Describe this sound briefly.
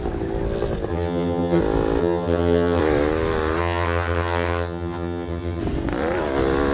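Vintage racing motorcycle engine running hard, its pitch rising and falling again and again as the throttle opens and closes, over a low rumble.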